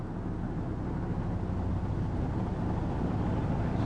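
Dump truck engine running steadily, a low rumble that grows slightly louder.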